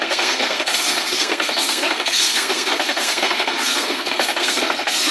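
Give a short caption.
Freight train of new open-top coal wagons passing close by: steel wheels clatter over the rail joints in a steady, loud run of clicks and rumble as the wagons roll past.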